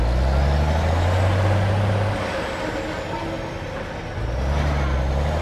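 Fire truck engine running and rising in pitch as it accelerates. It eases off a little under two and a half seconds in, then picks up and rises again near the middle.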